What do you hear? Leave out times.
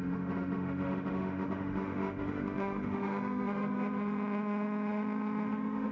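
Mk1 Toyota MR2 race car's mid-mounted four-cylinder engine heard from inside the cockpit, running hard under full throttle. Its pitch climbs steadily.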